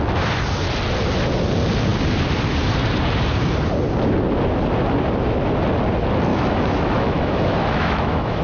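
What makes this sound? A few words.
wind noise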